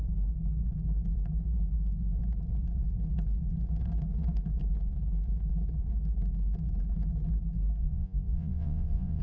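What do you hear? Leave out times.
Bicycle rolling up a loose gravel track: a steady low rumble of tyre and frame vibration on the camera, with scattered small clicks of stones under the tyres.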